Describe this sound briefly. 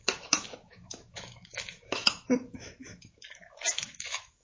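A person slurping and chewing instant noodles, with wet, sucking slurps and short smacking clicks coming in quick runs throughout.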